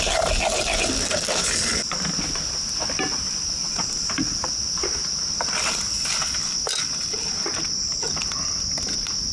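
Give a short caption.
Steady high insect buzz, with cooking sounds from a small steel pot on a camp stove: chopsticks tapping and scraping in the pot and scattered clinks.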